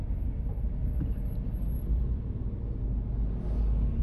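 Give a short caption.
Road traffic heard from a moving vehicle.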